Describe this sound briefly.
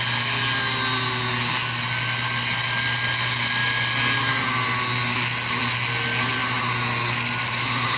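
Rotary tool running with a steady high whine, its sanding disc grinding a cloisonné enamel earring.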